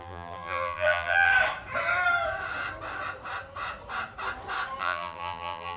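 A rooster crows once, a call of about two seconds, then chickens cluck in a quick, even run of about three clucks a second.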